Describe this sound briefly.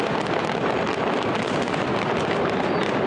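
Fireworks barrage: many overlapping aerial bursts blending into a steady, loud noise, with many small sharp crackles.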